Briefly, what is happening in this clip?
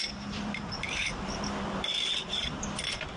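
Repeated rasping, scraping strokes, coming irregularly in quick clusters, with a faint steady hum underneath through most of the stretch.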